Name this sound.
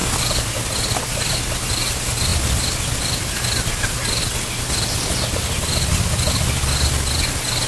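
cricket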